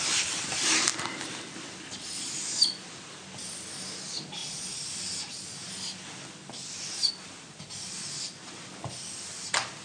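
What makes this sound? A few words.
whiteboard marker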